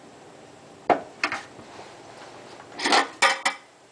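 Metal clanks of a screwdriver knocking against the mounting-ring ears of a Badger garbage disposal as it is levered to twist the stuck unit loose: one sharp clank about a second in, two lighter ones just after, and a cluster of clanks near the end.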